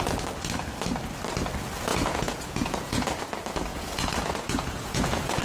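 Aerial firework shells bursting in quick succession: an irregular run of sharp bangs and crackles, several a second.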